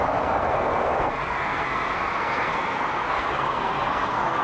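Steady jet-engine noise from airliners on the runway: first an Airbus A350-900 with Rolls-Royce Trent XWB engines, then, after a slight drop in level about a second in, an Airbus A330-300 that has just touched down.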